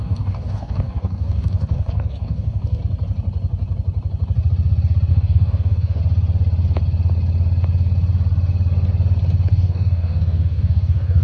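Four-wheeler (ATV) engine running at low speed with a rapid, steady chug, growing louder about four seconds in.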